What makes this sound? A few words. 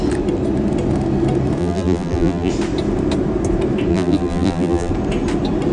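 car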